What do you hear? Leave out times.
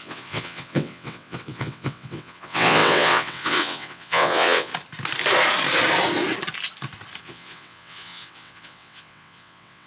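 A styrofoam shipping box and plastic-sealed kimchi packs being handled and unpacked.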